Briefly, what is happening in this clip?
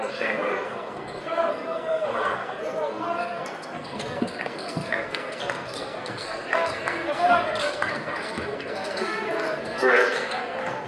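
Basketball game in a crowded gym: a ball dribbling and bouncing on the hardwood floor under the chatter and calls of the crowd.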